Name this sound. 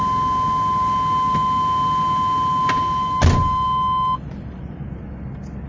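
van engine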